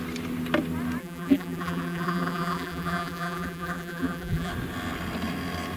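1974 GMD Müller T-bar ski lift running: a steady low mechanical hum from the lift's drive and cable, with a few sharp clacks from the line.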